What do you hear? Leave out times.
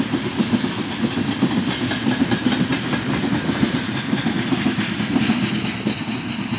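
Heavy freight train of open gondola wagons rolling past close by at speed.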